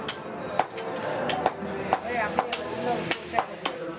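Meat cleaver chopping goat meat and bone on a wooden log chopping block: a run of sharp chops, about two to three a second.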